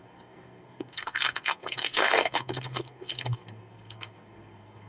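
Foil trading-card pack being torn open, its wrapper crackling and crinkling for about two and a half seconds starting a second in, followed by a few light clicks.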